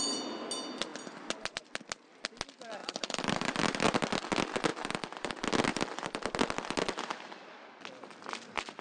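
A string of firecrackers going off: scattered pops at first, then a dense run of rapid bangs for about four seconds, tailing off into a few last pops. Before the firecrackers start, a ringing metallic strike repeats about twice a second.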